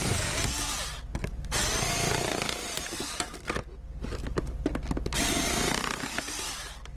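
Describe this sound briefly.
Small Warrior cordless power cutter running in several spells as it slices through a stiff plastic clamshell blister pack. The motor's whir mixes with the crackle and snap of the plastic.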